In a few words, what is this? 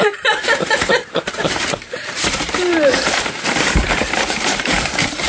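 packing paper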